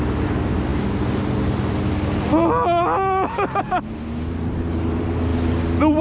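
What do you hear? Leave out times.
2021 Sea-Doo GTX 170 personal watercraft's three-cylinder Rotax engine running steadily under way, with water rushing and hissing under the hull.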